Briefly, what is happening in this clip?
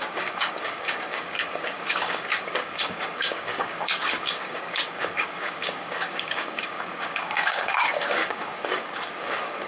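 Close-up chewing of pani puri: crisp fried puri shells crunching and crackling in the mouth as many short clicks.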